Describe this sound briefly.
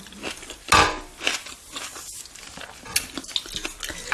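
A person chewing noodle soup close to the microphone, with wet mouth clicks and smacks at irregular moments.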